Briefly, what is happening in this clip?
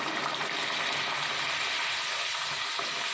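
Puri deep-frying in hot oil in a steel kadai: steady sizzling and bubbling of the oil around the dough.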